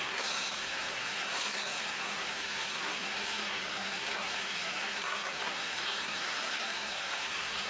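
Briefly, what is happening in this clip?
Heavy diesel engine idling steadily, with scattered short knocks and clanks.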